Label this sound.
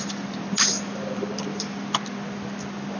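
scissors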